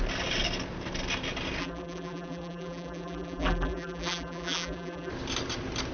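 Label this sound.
clicks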